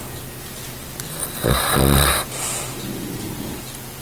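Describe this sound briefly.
Cavalier King Charles Spaniel snoring in its sleep.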